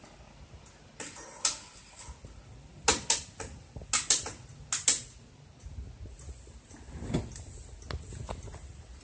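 Relays on the control board of an AEG Öko Lavamat 60600 washing machine clicking as the program runs, several sharp clicks in quick pairs between about a half and four and a half seconds in, then fainter scattered ticks.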